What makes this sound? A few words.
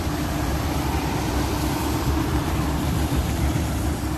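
mixer truck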